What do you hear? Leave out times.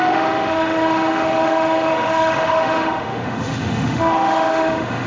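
Chime air horn of a Union Pacific C44-9W (Dash 9) diesel locomotive, several tones sounding together.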